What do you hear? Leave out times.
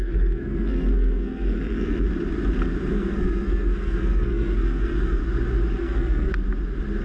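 Four-wheel-drive vehicle driving along a sandy beach, heard from a camera mounted outside it: a loud, steady rumble of engine and tyres with wind buffeting the microphone.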